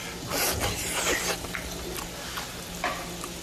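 Pieces of beef tripe and large intestine (teukyang and daechang) sizzling in a frying pan, with a few light clicks of a utensil against the pan.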